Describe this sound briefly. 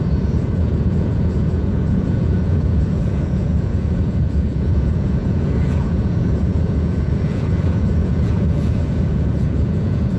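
Steady low rumble of tyres and engine heard from inside a moving vehicle's cabin at road speed.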